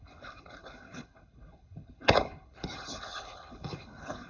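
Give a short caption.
Cardboard product boxes handled on a hard desk: several sharp knocks as they are set down or tapped.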